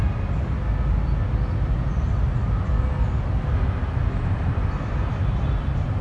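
Steady low rumble of background noise with no distinct event in it.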